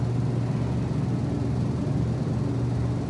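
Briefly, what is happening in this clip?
Steady low hum under a faint, even hiss: room tone, with nothing else happening.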